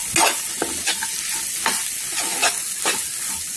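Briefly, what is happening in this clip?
Slotted steel spoon scraping and knocking against a kadai as egg masala is stirred and fried in freshly added oil, with a steady sizzle underneath.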